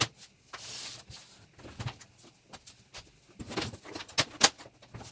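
Metal side panels of a desktop computer case being handled and slid back on: a quick run of clicks, knocks and a short scrape, sped up to triple speed.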